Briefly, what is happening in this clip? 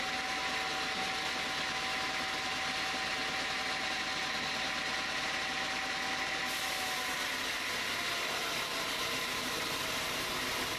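Sawmill band saw running steadily with a whine.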